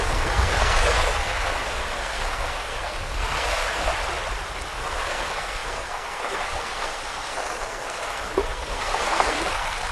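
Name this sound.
sea waves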